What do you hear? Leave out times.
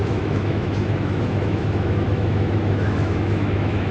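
Steady low machine hum with an even hiss, like a running appliance or fan, with a few faint soft taps from dough being rolled by hand on a plastic cutting board.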